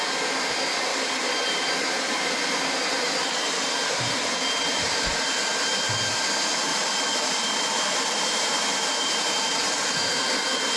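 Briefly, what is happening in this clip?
Hot-air plastic welding gun for PVC pool liner running steadily: a blower's rushing hiss with a thin high whine, and a few soft knocks.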